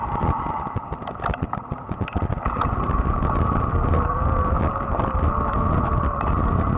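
Fat-tire e-bike under way on asphalt: the electric motor's steady whine, stepping up in pitch about two and a half seconds in, over low tyre rumble and wind buffeting on the microphone, with scattered light clicks.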